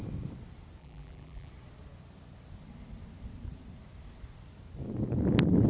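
A cricket chirping steadily, about three short high chirps a second. About four and a half seconds in, a low rushing noise swells up and becomes the loudest sound, with two sharp clicks in it.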